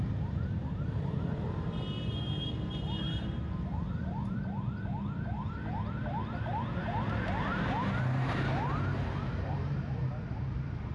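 Emergency vehicle siren in a fast yelp: quick rising sweeps, several a second, over road traffic noise. It grows louder as the vehicle approaches and passes, loudest about eight and a half seconds in.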